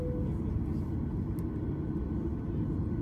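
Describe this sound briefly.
Steady low rumble in the cabin of a Boeing 737-800 taxiing: its CFM56-7B engines at taxi power and the wheels rolling over the taxiway.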